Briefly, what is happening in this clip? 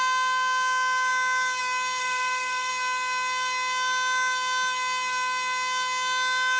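Dremel rotary tool running at a steady high whine while grinding into a diecast metal truck cab.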